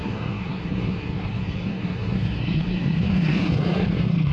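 A motor vehicle's engine running amid street noise, growing louder about three seconds in.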